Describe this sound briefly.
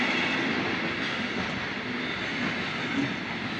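A train passing close by at a level crossing.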